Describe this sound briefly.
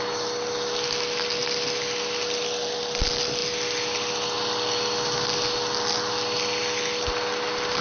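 Vacuum cleaner running with a steady motor whine while sucking up a thick, clunky debris mix that rattles through it in many small clicks and crackles.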